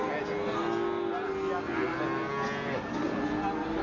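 Cattle mooing in long drawn-out calls, one after another and sometimes overlapping, over the steady background noise of a busy livestock market.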